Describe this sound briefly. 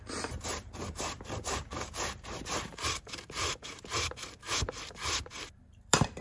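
Raw potatoes being grated on a hand grater.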